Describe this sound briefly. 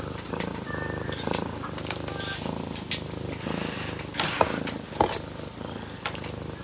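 Domestic cat purring steadily, close to the microphone.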